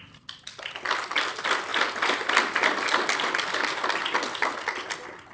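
Audience applauding. It builds about half a second in and dies away near the end.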